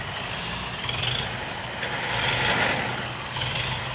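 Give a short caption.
Universal 650 tractor's four-cylinder diesel engine running while hitched to a load of felled logs.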